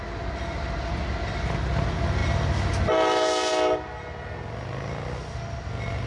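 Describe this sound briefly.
Norfolk Southern freight locomotive's air horn sounding the grade-crossing signal: two long blasts, a short one and a final long one, each a loud multi-note chord.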